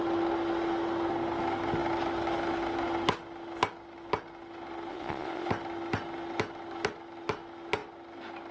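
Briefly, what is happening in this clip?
Hand-hammer blows on a glowing wrought-iron collar and post at forge-welding heat.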